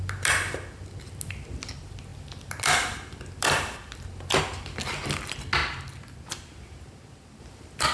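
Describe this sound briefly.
Clear slime being stretched, folded and squeezed by hand, giving irregular sticky pops and crackles as air pockets burst.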